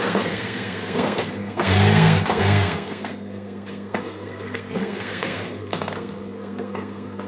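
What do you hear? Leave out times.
Industrial lockstitch sewing machine: its motor hums steadily while the garment is stitched in several short, louder bursts. Scattered light clicks and rustles come from the satin fabric being handled and turned between runs.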